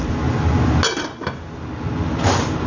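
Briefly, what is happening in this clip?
Pans and metal utensils handled on a stovetop over a steady low rumble.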